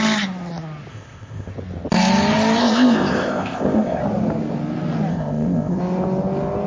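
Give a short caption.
Drag-racing car engines revved hard in repeated bursts, their pitch climbing and falling, with tyre squeal from burnouts.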